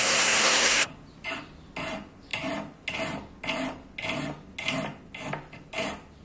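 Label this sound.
file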